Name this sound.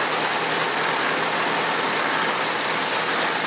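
engine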